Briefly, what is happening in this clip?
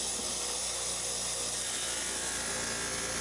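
Bench buffer running with the steel railroad-spike froe pressed against a compound-loaded buffing wheel, polishing it toward a mirror finish: a steady motor hum under a loud rubbing hiss.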